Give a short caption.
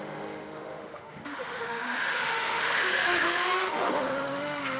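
Drift car sliding sideways through a bend, its engine revving high with the pitch rising and falling, mixed with tyre squeal.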